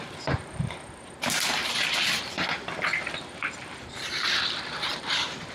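A cardboard shoebox set down with a sharp knock, then the lid handled with a few light taps, followed by paper rustling as tissue and folded papers inside the box are moved and pulled out.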